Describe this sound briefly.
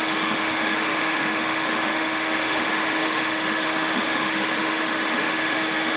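Caterpillar 330C hydraulic excavator running steadily under work, its diesel engine and hydraulics giving several constant whining tones over a continuous hiss.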